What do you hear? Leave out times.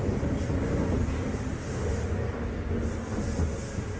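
Kintetsu 1810 series electric train heard from aboard motor car Mo 1826: traction motor and gear whine slowly falling in pitch as the train slows, over a steady running rumble. Wheels knock over rail joints a few times.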